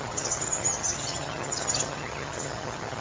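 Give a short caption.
Forest ambience: a steady background hiss with many short, high-pitched bird chirps and twitters scattered throughout, clustering more densely in a couple of spells.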